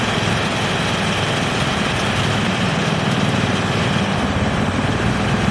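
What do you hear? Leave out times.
GX2113 wood chipper, driven by a large electric motor, running and chipping wood, with a working excavator's engine alongside: a steady, loud mechanical din.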